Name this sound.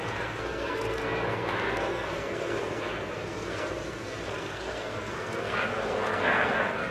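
propeller aircraft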